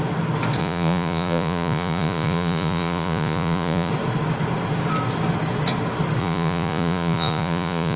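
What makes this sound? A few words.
C-clamp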